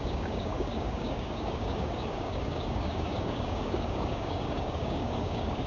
evening frogs at brushy creek, Round Rock TX